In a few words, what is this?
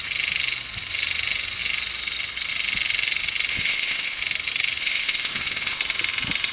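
fishing reel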